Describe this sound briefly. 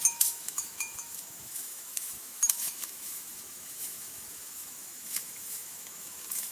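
A small bell clinking irregularly in short clusters, with brief ringing tones.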